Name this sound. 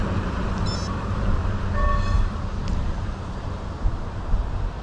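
wind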